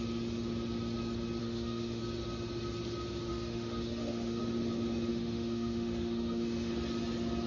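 Hydraulic scrap metal baler running: a steady hum from its hydraulic pump and motor with a constant pitch, getting a little louder about four and a half seconds in.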